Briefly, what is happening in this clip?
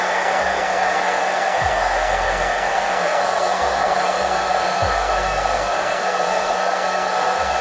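Handheld hair dryer running steadily with its nozzle attachment off, blowing into a plastic bottle. An even rush of air with a thin steady whine.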